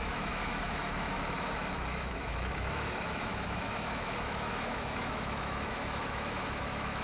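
Motorcycle engine running loud and close, heard from its sidecar, with a dense steady rumble; the deepest part of the rumble eases about two and a half seconds in as the machine pulls up.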